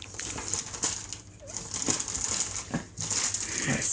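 Plastic packaging bag crinkling and rustling as it is handled and opened, in irregular bursts with two brief pauses.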